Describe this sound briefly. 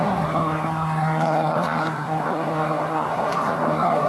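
Aircraft flying overhead.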